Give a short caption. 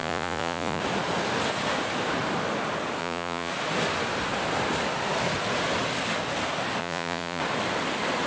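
Low ocean surf breaking and washing up a sandy beach: a continuous rushing hiss that swells and eases slightly as the waves come in.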